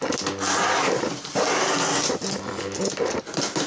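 Box cutter slicing through packing tape on a corrugated cardboard box, a scratchy tearing rasp, with low pitched vocal sounds alongside.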